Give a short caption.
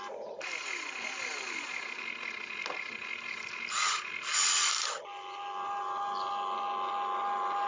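Electric gear motors of a toy RC excavator whining steadily as it digs, swings its boom and moves its bucket, the pitch shifting as each motion starts and stops, with a few louder noisy bursts of loose stones and dirt as the bucket scoops and drops its load into the RC dump truck.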